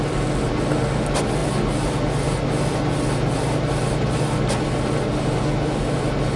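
HP Officejet 4620 inkjet printer printing a page: a steady mechanical whirring with an even back-and-forth rhythm of about three to four strokes a second. Two sharp clicks come through, about a second in and just before four and a half seconds in.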